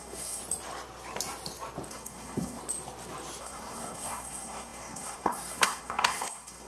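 A Boxer puppy and an adult Boxer playing tug-of-war over a plush toy: scuffling and short dog play noises. The sharp noises get louder and come thicker in the last two seconds.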